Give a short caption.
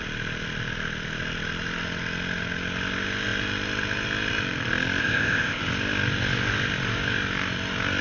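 Yamaha WR450F single-cylinder four-stroke dirt bike engine under way across sand. It climbs in revs.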